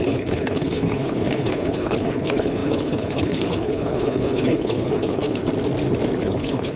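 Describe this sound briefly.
Model railway goods train rolling along the track, heard from a camera riding on its guards van: a steady hum with rapid, irregular clicking of wheels over the rails.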